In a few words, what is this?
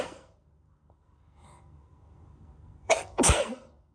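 sneeze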